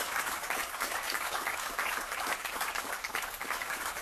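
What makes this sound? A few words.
applause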